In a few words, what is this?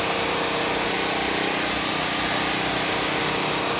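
ambient noise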